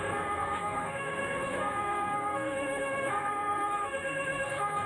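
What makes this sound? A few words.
ambulance siren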